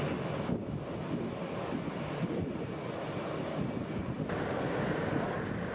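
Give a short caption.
Jet engines of taxiing Airbus A320-family airliners running at low taxi power: a steady rush with faint whining tones on top.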